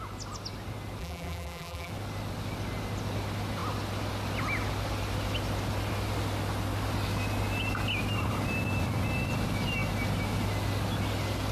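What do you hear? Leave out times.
Small garden birds chirping and twittering over a steady low outdoor rumble.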